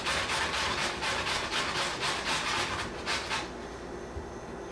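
Raw potato being grated on a flat metal grater: a quick back-and-forth rasping scrape at about five strokes a second, which stops about three and a half seconds in.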